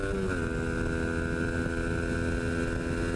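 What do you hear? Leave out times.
Yamaha Y16ZR's single-cylinder engine, fitted with a Cardinals Racing ECU and exhaust, running hard under acceleration on a test ride.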